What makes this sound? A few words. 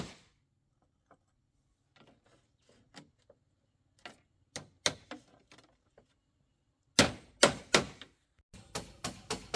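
hammer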